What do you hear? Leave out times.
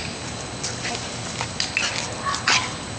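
Dog-training clicker clicking several times.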